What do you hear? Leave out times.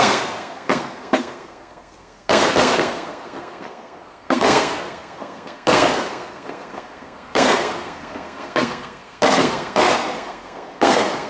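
Diamond Fireworks Scarlet Witch 60-shot barrage cake firing.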